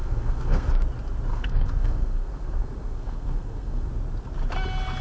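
Steady low road rumble inside the cabin of a moving car. About four and a half seconds in, a car horn starts sounding, one steady held note.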